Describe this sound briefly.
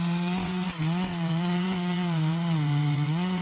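Petrol Stihl chainsaw cutting through a log at full throttle, its engine note holding steady under load.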